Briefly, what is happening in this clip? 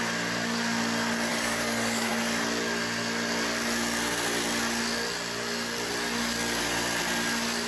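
Hoover Junior Exclusive U1206 upright vacuum cleaner running while it is pushed over carpet.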